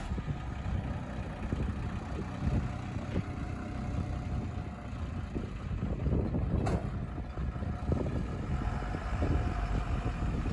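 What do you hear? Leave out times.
Heavy diesel vehicle engine running steadily.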